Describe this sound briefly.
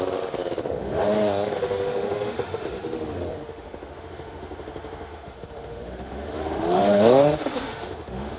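Husqvarna 300 two-stroke enduro motorcycle engine revving in bursts on a rough, overgrown trail, its pitch rising and falling with each stab of the throttle.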